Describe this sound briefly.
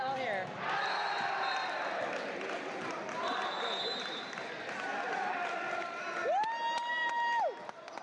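Volleyball match in a reverberant gymnasium: crowd and players' voices throughout, with ball thumps and a few short, high sneaker squeaks on the hardwood.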